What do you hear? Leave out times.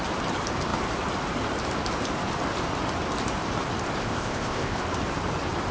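Steady rain falling: an even hiss with scattered sharp ticks of individual drops striking.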